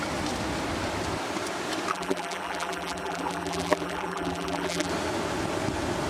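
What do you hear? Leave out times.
Steady rushing of river water pouring over a weir, with a low rumble that comes and goes.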